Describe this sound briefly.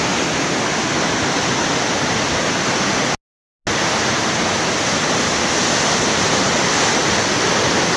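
Muddy floodwater rushing fast down a concrete-walled channel, a loud, steady rush of water.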